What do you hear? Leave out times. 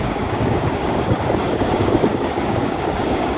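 Water rushing through the open sluice gates of a dam in flood, a steady roar.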